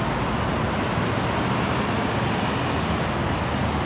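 Steady outdoor background noise, an even rush with no distinct events, at an unchanging level.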